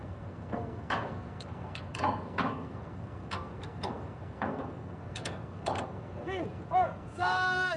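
Irregular sharp metal clanks and knocks from work on a steel drilling derrick. In the last second or two, men start shouting a drawn-out work chant in unison as the crew hauls on a line.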